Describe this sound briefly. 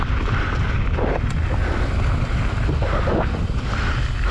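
Wind buffeting a handlebar-mounted action-camera microphone during a fast mountain-bike descent, over the rolling noise of knobby tyres on dirt and gravel. Frequent knocks and rattles come from the bike and suspension hitting bumps and ruts.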